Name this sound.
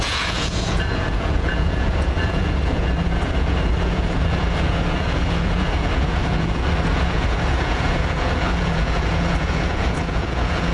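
freight train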